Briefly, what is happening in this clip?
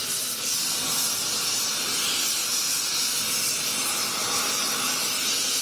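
Oxy-propane torch burning with a steady hiss as it heats a copper boiler's backplate joint for silver soldering.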